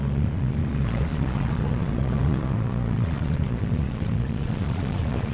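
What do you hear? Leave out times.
Seaside wind and sea: a steady low rumble of wind on the microphone.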